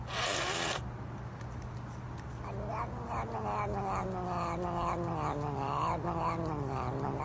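Long-haired domestic cat giving a long, wavering run of short pulsed vocal notes, several a second, sliding slowly lower in pitch, while a finger touches its mouth. A short rushing noise comes about half a second in, and a steady low hum lies underneath.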